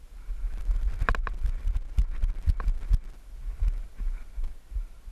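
Running footsteps thudding on the woodland floor close to the microphone: heavy, irregular low thumps with a few sharp cracks and rattles in the first half.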